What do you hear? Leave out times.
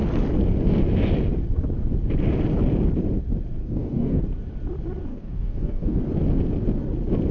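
Wind buffeting an action camera's microphone in tandem paraglider flight.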